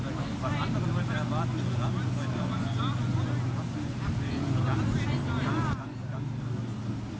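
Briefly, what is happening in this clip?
Several people's untranscribed voices chatter over a steady low hum.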